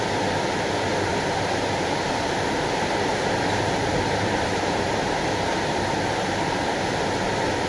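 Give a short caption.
Thunderstorm: a steady wash of rain and wind noise.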